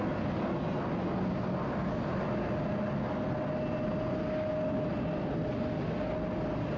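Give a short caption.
Boeing 747's four jet engines running loud and steady.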